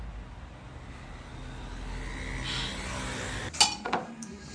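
Low city traffic rumble with a vehicle passing, swelling and fading about three seconds in; near the end the rumble stops and a sharp clink of glass or dishes follows, with a couple of lighter knocks.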